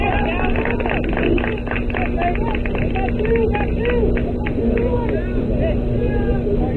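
Indistinct voices of players calling out across a baseball field, busiest in the first half, over a constant low rumble and a steady low hum.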